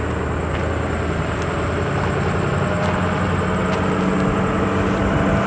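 A motor vehicle's engine running steadily, with a low hum that grows slightly louder. A faint, steady high-pitched whine runs over it.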